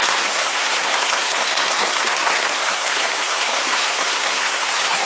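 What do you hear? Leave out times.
Running water of a stream, a quiet, steady, even rush with no change.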